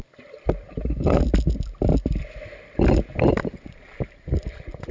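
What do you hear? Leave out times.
Pool water heard through a camera at and under the surface: a low, muffled churning and gurgling as a boxer dog plunges in and swims underwater.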